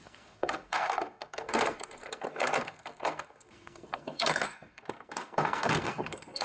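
Iron ring handle and latch of an old wooden church door being turned and worked: repeated metallic clanks and clicks in several bursts.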